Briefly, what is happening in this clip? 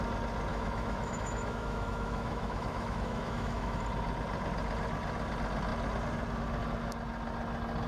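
Mack diesel engine of a 1981 Mack R686ST semi truck running steadily at low revs.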